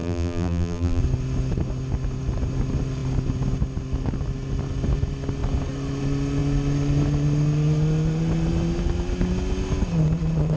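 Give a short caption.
Sport motorcycle's engine running under way, the revs climbing slowly and dropping back a few times, with wind noise on the microphone.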